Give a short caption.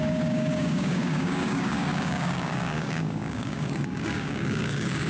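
Engines of a pack of racing quad bikes, revving and running hard together, the pitch rising and falling as the riders work the throttles.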